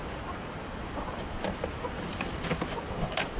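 Chickens clucking softly in a wooden coop, with a few knocks and rustles from the coop's hatch as it is opened and a hand reaches in; the loudest is a sharp knock near the end.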